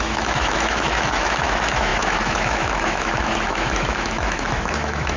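Audience applauding: dense clapping that starts abruptly and holds at a steady level.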